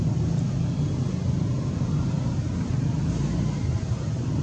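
A steady low drone like an engine running, with no breaks or changes.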